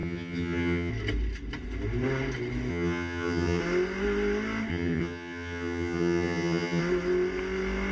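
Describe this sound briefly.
Renault Clio Sport rally car's four-cylinder engine, heard from inside the cabin at full stage pace. The revs climb and drop sharply over and over with quick gear changes.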